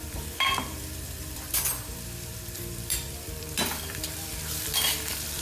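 A steel ladle scraping and knocking against a stainless steel kadhai, about five sharp clanks a second or so apart, as ground masala paste is stirred into hot oil and fried onions. Underneath is a soft frying sizzle.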